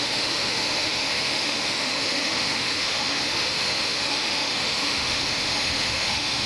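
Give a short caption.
Band sawmill ripping a teak log: the band saw blade runs steadily through the wood, a loud, even hiss over the hum of the machine.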